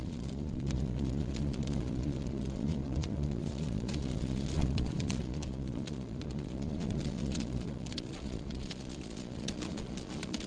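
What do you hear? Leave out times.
Rain falling on a car's windshield and body, heard from inside the cabin: many single drops ticking over a steady low rumble of tyres on wet asphalt.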